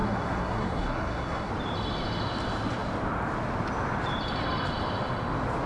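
Busy station-platform ambience beside a standing electric commuter train while passengers board: a steady hum and bustle. Two brief high-pitched tones sound about one and a half seconds in and again about four seconds in, each lasting about a second.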